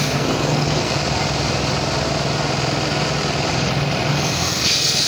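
Small petrol engine running steadily: the engine of a portable air compressor supplying the hose used to pump up a car tyre. A brief hiss comes near the end.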